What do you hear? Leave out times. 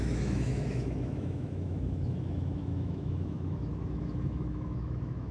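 Highway traffic passing close by, cars and heavy trucks sweeping past one after another over a steady low rumble.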